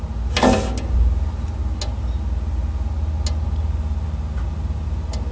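Putty knife clicking and scraping against a refrigerator's aluminium evaporator panel as epoxy putty is spread over a leak: one loud scrape about half a second in, then three faint ticks, over a steady low hum.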